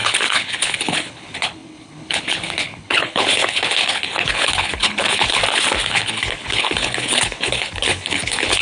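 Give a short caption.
Paper and tape-covered paper crinkling and rustling as a handmade paper box is handled: pieces pushed into it, the lid closed and pressed down, the box turned over.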